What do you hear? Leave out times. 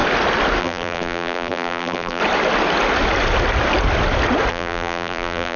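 Mountain stream running: a steady, even rush of water.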